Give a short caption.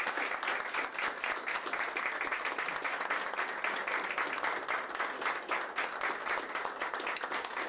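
A small audience applauding steadily.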